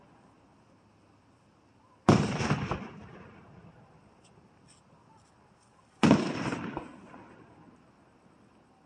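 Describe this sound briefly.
Aerial firework shells bursting.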